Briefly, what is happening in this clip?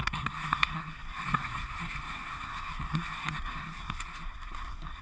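Specialized Camber full-suspension mountain bike running fast down a loose gravel and dirt track: the tyres rumble and crunch over stones, with wind on the microphone and sharp knocks and rattles from the bike over bumps.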